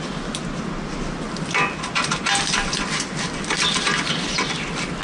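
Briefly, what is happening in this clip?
Sharp clicks and knocks of a scythe's upper handle being handled and adjusted on the snath.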